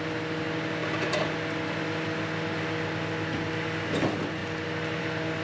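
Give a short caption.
Scrapyard material handler working its lifting magnet over a trailer: its diesel engine and hydraulics run with a steady drone, with a few sharp clanks of metal along the way.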